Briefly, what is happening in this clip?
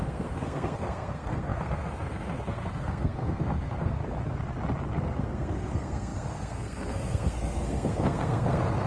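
Wind buffeting the microphone outdoors.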